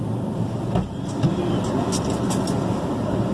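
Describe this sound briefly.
A vehicle engine idling with a steady low hum.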